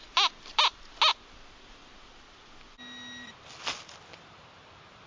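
Fisher F19 metal detector giving its target tone five times in quick succession as the coil is swept back and forth over a buried target. A short steady beep follows about three seconds in, then a single knock.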